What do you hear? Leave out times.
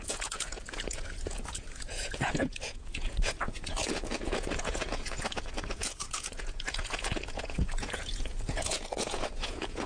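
Close-miked eating of pani puri: crisp hollow puri shells cracked open and crunched, with chewing between bites, heard as a steady run of sharp crackles and clicks.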